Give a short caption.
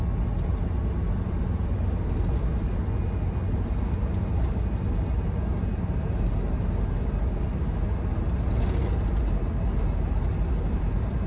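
Inside the cab of a moving 2003 Land Rover Defender 90 Td5: its 2.5-litre five-cylinder turbodiesel running with road noise, a steady drone strongest in the low end.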